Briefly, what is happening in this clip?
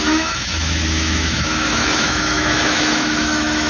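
Tormach PCNC 770 CNC milling machine cutting steel with a 5/16-inch end mill, spindle at 4500 RPM and feeding at 120 inches a minute: a steady machining whine with the noise of the cut.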